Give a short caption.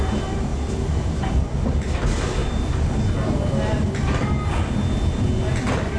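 Suburban HÉV train running on rails, heard from inside the carriage: a steady rumble with frequent short clacks of the wheels over rail joints.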